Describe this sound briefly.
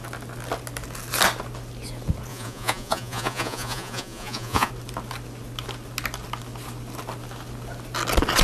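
A cardboard and plastic toy track box being opened by hand.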